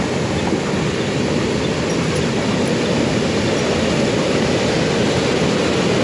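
Small waterfall cascading over rock ledges into a creek: a steady rushing of falling water that grows slowly louder as it draws nearer.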